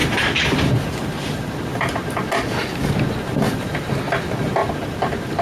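Light, irregular clicks and ticks of a screwdriver working the small screws of the module's metal cover, about a dozen spread unevenly through, the sharpest about two and a half seconds in.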